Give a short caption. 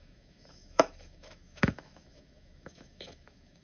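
Handling of radio-controlled car wheels with rubber tyres: scattered light clicks and taps of plastic rims and rubber.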